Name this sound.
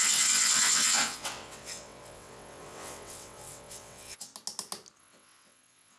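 hammer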